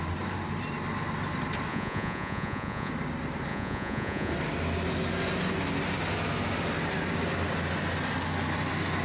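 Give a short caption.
Truck's diesel engine running steadily, heard from inside the cab.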